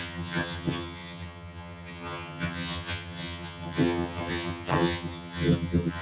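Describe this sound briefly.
Ratcheting wrench clicking in short irregular runs with pauses, as the top center nut of a strut is worked loose while its coil spring is held in a spring compressor.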